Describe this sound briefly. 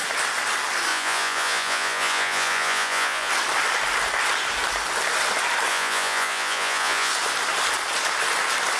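Audience applauding steadily in a hall.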